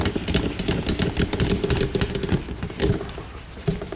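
Flip-chart paper being handled and written on with a marker: a busy run of rustles, taps and squeaky scrapes, with sharp louder knocks about three seconds in and again near the end.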